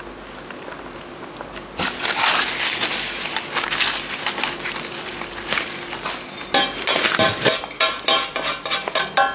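Handfuls of shredded lettuce dropping and scattering onto a burger: soft rustling and light pattering, starting about two seconds in. In the second half the metal mixing bowl clinks in a fast run of ticks and small rings as lettuce is tipped and shaken out of it.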